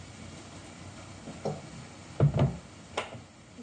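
Metal fork and tableware knocking on a ceramic plate at a wooden table: a few scattered knocks, the loudest a dull double thump about two and a half seconds in, then a sharp clink.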